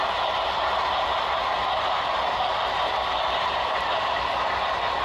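HO-scale model steam train running on the layout, heard as a steady rushing noise.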